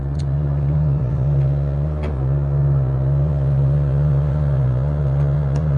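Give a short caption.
Diesel engines of a Hitachi excavator and an Isuzu Elf dump truck running steadily with an even low hum, with a few sharp clicks.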